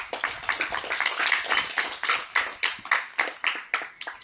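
A small audience claps for an award recipient: distinct, uneven hand claps several a second that thin out and stop shortly before the end.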